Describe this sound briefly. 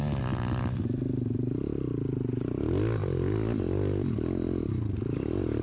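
Pit bike's single-cylinder four-stroke engine running while riding off-road. The revs rise and fall with the throttle, with some rattle from the bike over the rough trail.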